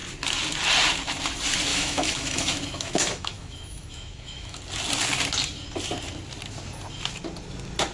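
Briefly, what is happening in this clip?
Handling noises of a sheet-metal MIG welder being moved about: scattered knocks and clicks against its casing, with stretches of rustling.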